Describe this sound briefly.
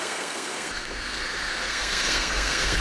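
Whitewater rapids in spring flood, rushing steadily.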